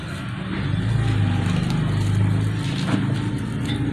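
A steady low mechanical hum, with a light knock about three seconds in.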